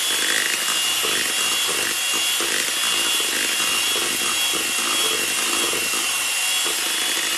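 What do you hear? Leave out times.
Electric hand mixer running steadily, its two beaters whipping thick cream in a stainless steel bowl, with a constant high motor whine.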